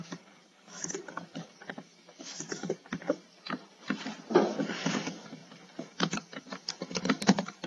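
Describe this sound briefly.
Typing on a computer keyboard.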